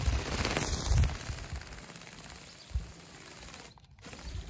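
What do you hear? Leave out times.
Go Go Bird RC ornithopter's motor and gearbox driving its flapping wings in flight.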